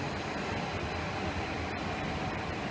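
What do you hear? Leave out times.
A Shinkansen train with E5-series cars pulls slowly along the platform.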